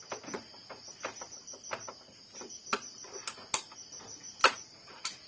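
Irregular light clicks and taps of a screwdriver working a screw out of an Epson L3110 inkjet printer's metal frame, about a dozen of them, the sharpest about two and a half to four and a half seconds in.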